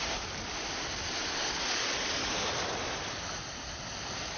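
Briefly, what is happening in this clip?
Ocean surf washing in, loud and steady, with wind rumbling on the microphone.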